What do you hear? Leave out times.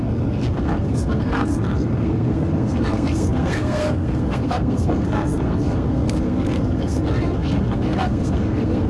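Steady low rumble of an airliner cabin in flight, engine and airflow noise at an even level throughout, with indistinct voices faintly underneath.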